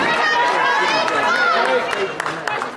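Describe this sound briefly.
Squash rally: a string of sharp smacks as the ball strikes rackets and the walls, echoing in an indoor court.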